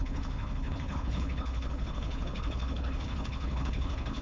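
Outrigger fishing boat's engine running steadily at a constant speed, a loud, even low drone.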